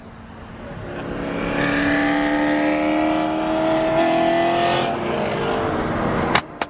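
BMW M3 accelerating hard alongside, its engine and exhaust note climbing steadily in pitch for about four seconds, then easing off. Near the end comes a quick run of sharp clicks.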